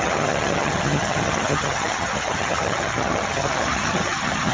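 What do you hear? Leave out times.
A fast mountain river rushing steadily.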